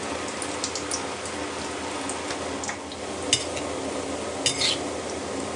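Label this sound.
frying eggs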